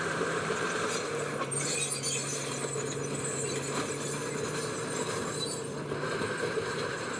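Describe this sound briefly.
Heavy diesel engine of construction equipment working under load.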